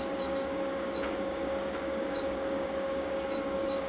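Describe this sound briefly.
Window air conditioner's control panel beeping at button presses.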